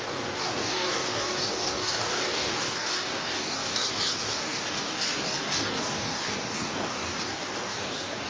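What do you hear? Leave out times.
Double-stack intermodal container train rolling past close by: a steady rumble of steel wheels on rail with fast clicking.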